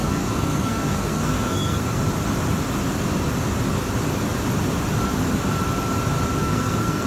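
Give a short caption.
V set double-deck electric train standing at the platform.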